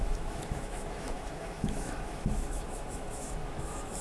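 Marker writing on a whiteboard: faint, irregular scratching of the tip across the board with a few small ticks as strokes begin and end.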